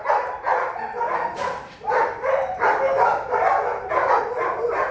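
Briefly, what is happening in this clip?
A dog barking in a rapid, steady string.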